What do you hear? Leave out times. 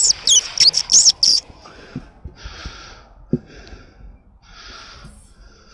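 A predator call squeaked to imitate a distressed mouse or rodent.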